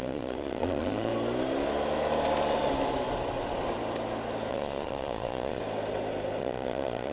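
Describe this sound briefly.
ATV engine running while the quad is ridden along a rough field trail, its pitch rising and falling with the throttle.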